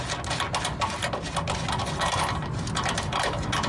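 Bolts and washers being hand-threaded into a steel engine-mount bracket under a car, making quick, irregular metallic clicks and ticks in short clusters.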